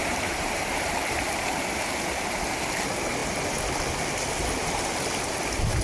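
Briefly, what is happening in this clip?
Floodwater rushing down a wadi in a flash flood.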